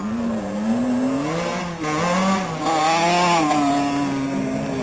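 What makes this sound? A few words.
dirt bike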